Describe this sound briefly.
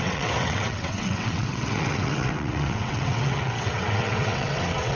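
Demolition derby cars' engines running, a steady dense engine noise without letup.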